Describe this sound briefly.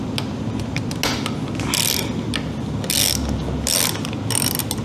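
Metal hand-tool clicks and taps, irregular and in quick runs, as Allen keys loosen the pinch bolts on a motorcycle's fork triple clamps.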